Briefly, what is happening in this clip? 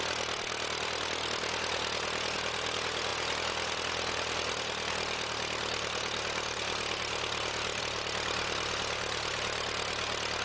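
HAL HT-2 trainer's four-cylinder inline piston engine idling steadily with the propeller turning, a strong rushing hiss over the engine's low note. Two brief knocks in the later part.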